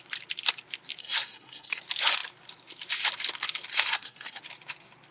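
Foil trading-card pack wrapper being torn open and crumpled in the hands: a run of irregular crinkles, several of them loud.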